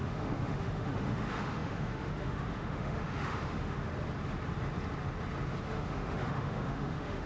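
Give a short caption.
Steady engine and road noise heard inside the cabin of a moving car.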